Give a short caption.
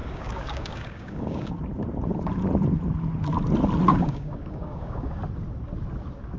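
Water and wind noise around a small outrigger fishing boat at sea.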